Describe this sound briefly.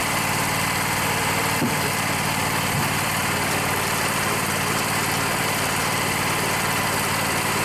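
Wood-Mizer LT40 portable band sawmill's engine running steadily.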